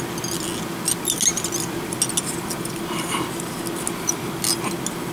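Small clicks and light handling noises of fingers working fly-tying materials on the hook in a vise, over a steady faint hum; a sharp double click a little under one and a half seconds in is the loudest.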